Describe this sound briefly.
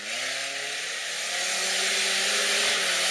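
Suzuki 4x4's engine revving hard under load as it climbs a rutted dirt mound.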